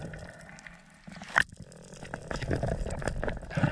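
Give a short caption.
Water sloshing and rushing against an underwater camera as a freediver moves through the water and breaks the surface, coming in uneven surges. A few sharp clicks cut through.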